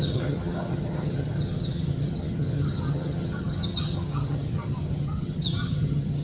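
Birds chirping: short, high, downward-sliding chirps, several in quick pairs, over a steady low background rumble.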